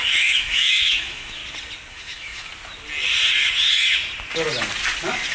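Two short pairs of harsh, raspy bird calls about three seconds apart. A voice starts near the end.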